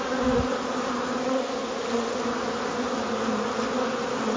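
Many honey bees buzzing as they fly about a hive entrance: a steady hum with a slightly wavering pitch.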